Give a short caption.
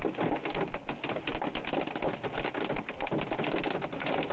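Hailstones hitting the roof and windscreen of a moving car, heard inside the cabin.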